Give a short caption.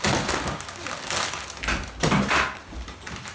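Packs of men's briefs in card-backed packaging being handled and set down on a pile of underwear.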